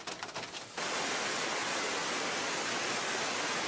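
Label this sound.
rushing water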